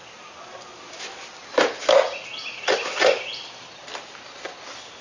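A few short, sharp knocks in two pairs, about a second apart, over faint background noise with a steady high-pitched whine.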